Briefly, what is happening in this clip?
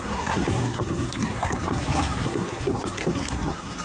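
Kayak paddle strokes splashing in seawater, with scattered small splashes and drips at an irregular pace, over a low rumble of wind on the microphone.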